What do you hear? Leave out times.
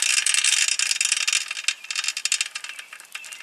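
Two knocks.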